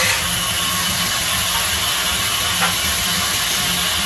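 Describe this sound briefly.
Steady hissing background noise of a workshop.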